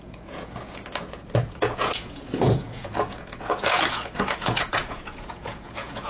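Hockey card hobby box being opened and its packs handled by gloved hands: scattered taps, scrapes and cardboard rustles, with a louder knock about two seconds in.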